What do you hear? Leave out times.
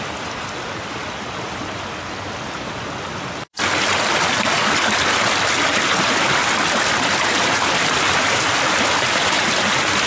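Small rocky creek rushing and splashing between snow-covered boulders, a steady hiss of flowing water.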